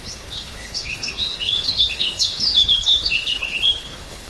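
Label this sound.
bird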